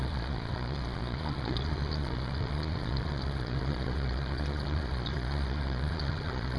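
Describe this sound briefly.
Yamaha 115 outboard motor running steadily as the boat moves across the lake, a constant low drone with water noise underneath.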